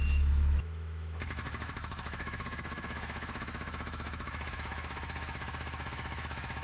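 Truck engine running with one reversing beep, then after a cut, a skid steer's hydraulic breaker hammering on old concrete in a rapid, steady rhythm, breaking up the slab.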